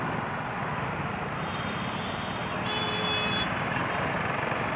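Motorcycle engine and surrounding motorbike and car traffic, heard from the rider's seat while creeping through dense traffic: a steady rumble and road noise. A short, faint high beep sounds about three seconds in.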